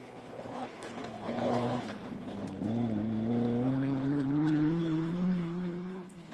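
Historic rally car engine accelerating hard through the gears: the note rises, drops at a gear change about two and a half seconds in, then climbs steadily again before stopping suddenly about six seconds in, when another engine is heard.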